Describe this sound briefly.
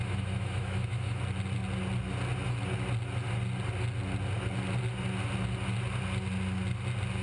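Cessna 208 Caravan's single turboprop engine and propeller at takeoff power during the takeoff roll, a loud, steady drone.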